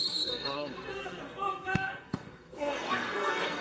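Referee's whistle blast, about half a second, at the start; then, about two seconds in, a free kick struck: a thud of boot on ball and a second thud close after. Spectators talking throughout.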